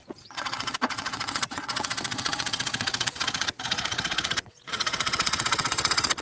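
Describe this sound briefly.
Handsaw cutting through a plywood sheet: a long run of rasping strokes with brief pauses.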